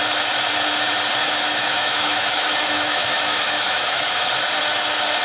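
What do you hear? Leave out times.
Both spindles of a 1325 double-spindle CNC router running steadily, V-bits engraving a wooden board: a constant hum with high whine over an even cutting hiss.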